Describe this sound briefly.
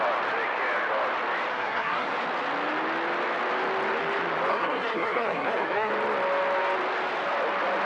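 CB radio receiver on channel 28 picking up static-laden skip.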